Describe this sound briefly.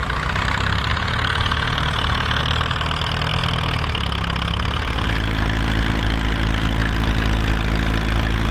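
Fiat 615DT tractor's diesel engine running steadily under load while pulling a three-furrow plough.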